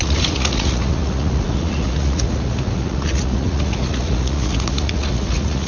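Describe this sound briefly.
A kitchen knife scraping the dirt off the stem base of a freshly picked wild amanita mushroom, with faint crackles, over a steady low rumble.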